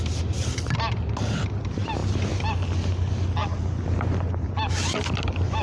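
A group of geese honking over and over in short calls, with one short loud knock about five seconds in.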